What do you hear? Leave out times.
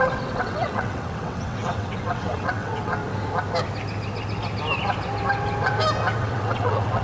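Canada geese honking over and over, in runs of short, quick honks with brief pauses between them.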